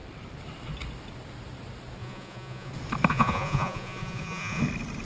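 Electric radio-controlled rock crawler climbing over rocks: a low steady hum with a higher whine from its drive, and scattered knocks and scrapes of tyres and chassis against rock, the loudest cluster about two and a half seconds in and a sharp knock near the end.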